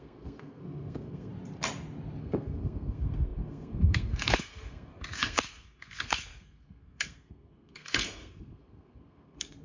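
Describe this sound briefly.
CZ Bren 2 Ms rifle being handled and worked.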